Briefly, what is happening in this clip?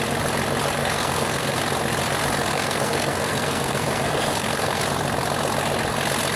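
Class 37 diesel locomotive's English Electric V12 engine working under power, heard close by from a train window.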